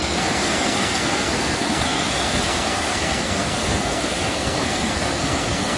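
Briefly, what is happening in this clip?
Surf breaking on a sandy beach: a steady wash of waves, with wind rumbling on the microphone.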